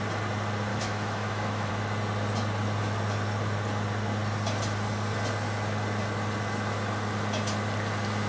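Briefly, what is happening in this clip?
A steady low machine hum.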